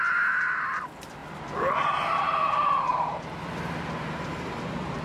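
Cicadas buzzing in a loud, steady, high drone. It cuts off suddenly about a second in, starts up again half a second later with a rising swell, then grows fainter near the end.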